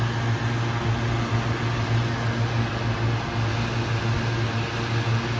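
A steady low mechanical hum at a constant pitch over a layer of noise, running evenly without change.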